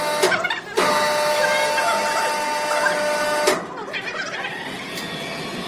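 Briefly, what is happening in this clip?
Electric crane hoist motor whining steadily as it lifts a heavy timber beam on steel cables.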